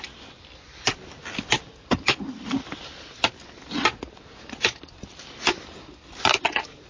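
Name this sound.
digging tool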